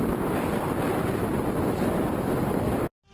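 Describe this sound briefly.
Easy Star II RC plane's electric motor and pusher propeller buzzing under power, with loud wind rushing over the onboard camera's microphone.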